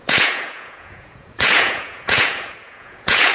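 Semi-automatic AR-style rifle fired four times at an uneven pace, each shot followed by a short echoing tail.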